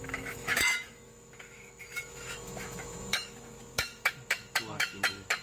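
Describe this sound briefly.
Wire brush scrubbing slag off fresh stick welds on thin galvanized steel square tube, in fast back-and-forth strokes.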